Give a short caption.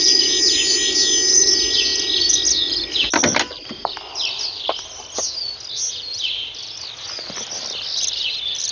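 Birds chirping.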